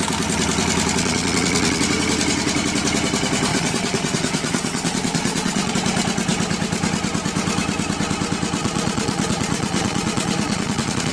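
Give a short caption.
1983 Yamaha XV750 Virago's air-cooled V-twin engine running steadily, with a rapid, even beat of firing pulses, soon after being brought back to life after years of sitting. Its carburettors need a thorough rebuild.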